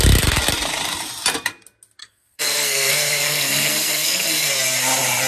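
A loud mechanical burst fading over about two seconds. Then, from about two and a half seconds in, a cordless DeWalt angle grinder runs steadily as it cuts through the seized bolts on the catalytic converter flex-pipe flange.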